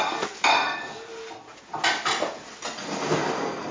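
Hard objects clinking and clattering: several sharp clinks, each ringing briefly, with lighter rattling in between.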